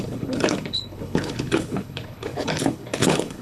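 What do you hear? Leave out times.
Plastic parts of a transforming toy robot being handled and moved: irregular clicks, taps and rustles.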